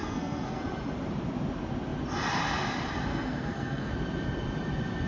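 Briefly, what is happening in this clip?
Hanshin 8000 series electric train pulling out of the station: wheels and motors rumbling, building as it gathers speed.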